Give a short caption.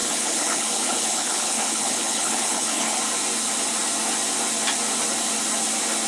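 Milling machine drilling a clearance hole in cold-rolled steel flat stock, heard as a steady hiss with a few faint ticks.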